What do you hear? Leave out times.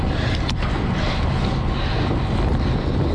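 Steady wind rushing over the microphone of a camera on a road bike riding at race speed.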